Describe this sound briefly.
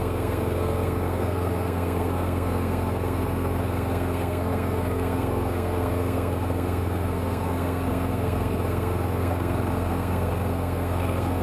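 Diamond DA40's four-cylinder Lycoming piston engine and propeller droning steadily in flight, heard from inside the cockpit, with a strong low hum under the engine noise.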